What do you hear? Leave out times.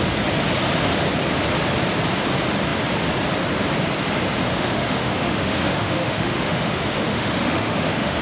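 Whitewater river rapids rushing steadily, an unbroken wash of churning water.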